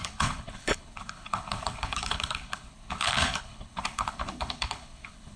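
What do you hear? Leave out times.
Typing on a Durgod Taurus K320 mechanical keyboard fitted with Cherry MX Silent Red linear, dampened switches.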